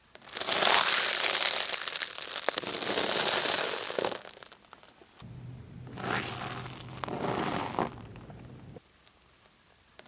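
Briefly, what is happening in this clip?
Car tyre rolling over a dry instant-noodle block and its plastic packet.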